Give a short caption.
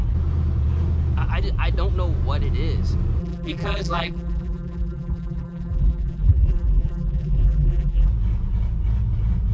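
Cammed, Procharger-supercharged 5.4-litre two-valve V8 of a 1999 Mustang GT idling and creeping at low speed with a steady, deep rumble.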